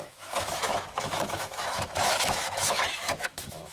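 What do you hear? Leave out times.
Plastic shrink-wrap crinkling and a cardboard trading-card box being torn open by hand, with irregular crackling and tearing.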